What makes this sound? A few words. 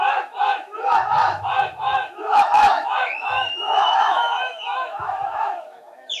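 crowd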